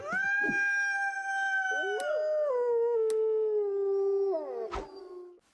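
Wolves howling: a long howl rises to a high held note, and a lower howl joins about one and a half seconds in and sinks slowly before stopping. Two sharp clicks sound over the howling.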